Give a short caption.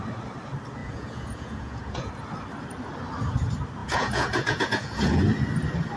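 Parking-lot ambience: a steady low rumble of traffic and car engines.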